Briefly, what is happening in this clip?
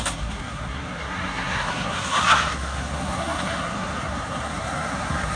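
Cars driving past on a snow-covered road, their engine and tyre noise swelling as each comes close.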